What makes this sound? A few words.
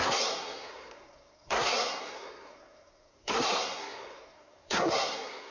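gunshot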